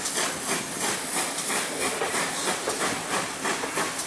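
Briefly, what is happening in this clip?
Steam locomotive and train: a steady hiss of steam.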